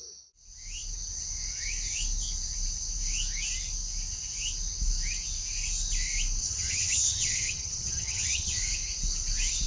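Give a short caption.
A dense, steady, high-pitched chorus of crickets and other night insects.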